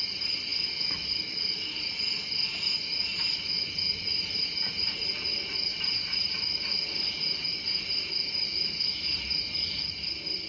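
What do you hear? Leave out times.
Steady high-pitched chirring of crickets, a night-insect chorus that runs without a break.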